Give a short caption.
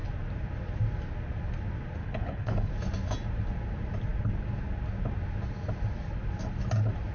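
Clicks and knocks of a metal drawer runner and screws being handled against a chipboard cabinet panel, over a steady low room hum.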